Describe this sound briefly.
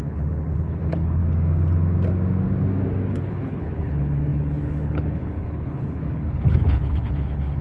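A car driving, heard from inside the cabin: a steady low engine and road hum whose pitch shifts up and down as the car changes speed, with a few light clicks and knocks.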